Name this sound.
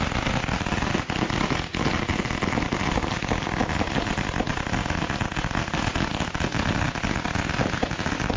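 fireworks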